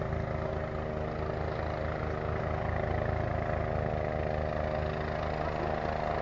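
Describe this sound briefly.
Rescue helicopter approaching low overhead, its rotor beat growing steadily louder.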